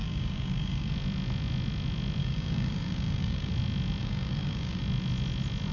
Soundscapes > Other
A recording of an air conditioning unit from outside, Close up.
air, conditioning, hum, machine, mechanical, noise, outdoor